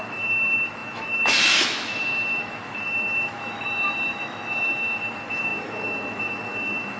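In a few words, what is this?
conveyor line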